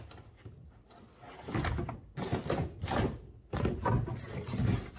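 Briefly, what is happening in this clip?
Cardboard box and packaging handled on a tabletop: irregular scraping, rustling and several knocks as a metal detector's search coil is taken out of its box.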